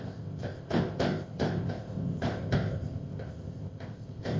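Stylus tapping and scraping on a touchscreen while handwriting: a string of faint, unevenly spaced ticks, about two or three a second, one for each pen stroke.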